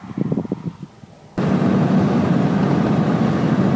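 Steady engine hum and road noise from a moving vehicle, cutting in abruptly about one and a half seconds in after a short quiet stretch of faint low knocks.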